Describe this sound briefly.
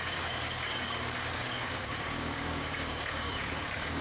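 Snowcat's diesel engine running steadily.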